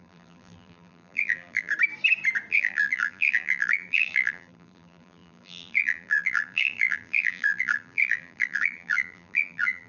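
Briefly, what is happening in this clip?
Trucukan (yellow-vented bulbul) singing.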